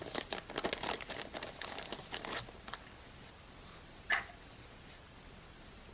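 A clear plastic component bag crinkling as it is handled, with dense crackles for nearly three seconds and then quieting. A single short, sharp sound comes about four seconds in.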